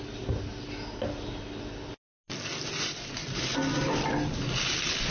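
Two soft clicks as a cereal bag is handled over a bowl. Then, after a brief break, a steady hiss with plastic-bag rustling and clattering as dumplings are tipped from a plastic bag into a small saucepan of water on a gas stove.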